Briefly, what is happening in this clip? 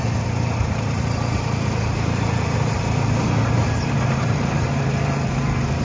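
A small engine running steadily with a low hum.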